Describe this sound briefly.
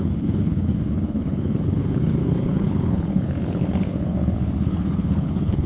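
Motorcycle engine running steadily while riding.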